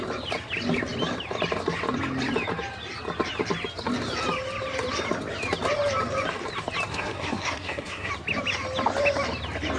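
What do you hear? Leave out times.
A bowl full of black and yellow ducklings peeping, with rapid clicks and taps of their bills pecking feed off the stainless steel bowl.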